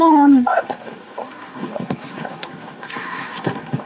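Two-week-old German Shepherd puppy whining: one drawn-out call that falls in pitch and stops within the first second, followed by only faint short noises of the puppies stirring.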